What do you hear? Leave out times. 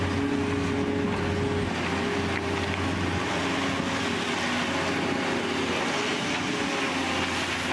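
Volvo crawler excavator's diesel engine and hydraulics working as it digs and swings, the engine note rising and falling with the load.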